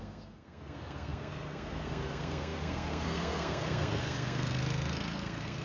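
Motor vehicle passing close by on a street, its engine hum growing louder to a peak about four and a half seconds in, then easing off.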